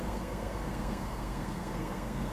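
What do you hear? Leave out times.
Steady road and engine noise inside a car cabin, cruising at about 35 mph.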